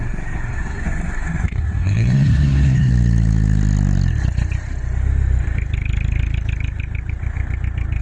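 Mitsubishi Fuso Canter dump truck's diesel engine running, then revved hard under a load of soil for about two seconds from around one and a half seconds in, its pitch rising and then falling back. A rapid, even ticking runs over the engine in the second half.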